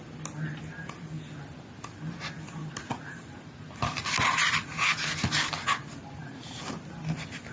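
Paper pages of a paperback book being turned by hand: a short papery rustle about three and a half seconds in, with faint handling clicks before and after.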